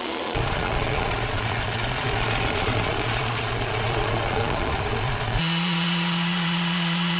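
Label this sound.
power tool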